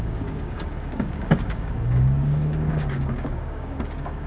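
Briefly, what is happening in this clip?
Tour bus engine idling at a stop.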